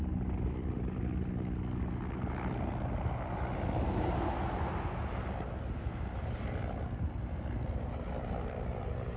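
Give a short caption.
Bell 412 twin-turbine helicopter flying in to land, its four-blade rotor and turbines sounding.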